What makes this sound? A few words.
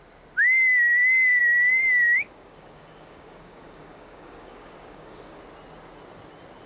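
whistle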